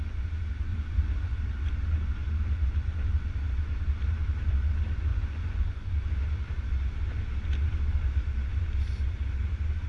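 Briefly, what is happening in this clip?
Steady low rumble of wind buffeting the microphone of a camera held out at a moving car's window, mixed with the car's road and engine noise.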